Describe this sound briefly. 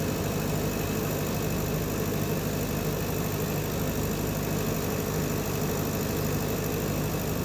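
Ship's engine machinery running with a steady, unchanging low drone.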